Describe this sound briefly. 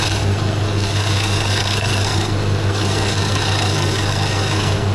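Small wood lathe running with a steady low motor hum while a skew chisel cuts a spinning wooden spindle. The rough scraping cut breaks off briefly many times as the tool is lifted and moved along the work.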